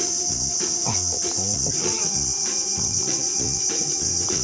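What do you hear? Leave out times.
A steady, high-pitched chorus of insects buzzing without a break.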